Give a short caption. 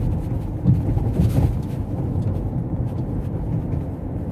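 Car driving, heard from inside the cabin: a steady low rumble of engine and road noise, with a few faint knocks.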